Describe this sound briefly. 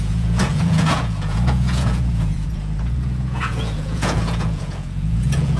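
Jeep Gladiator's engine running at low revs, rising and dipping slightly as it crawls up a rocky ledge, with several sharp knocks and crunches scattered through.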